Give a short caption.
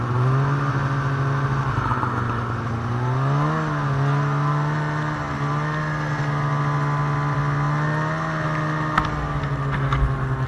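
2002 Arctic Cat ZR 800 snowmobile's two-stroke twin engine running under way, its pitch rising and falling several times as the throttle is worked.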